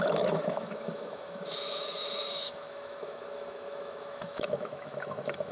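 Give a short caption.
Underwater sound of a scuba diver's regulator: three rushes of exhaled air bubbles.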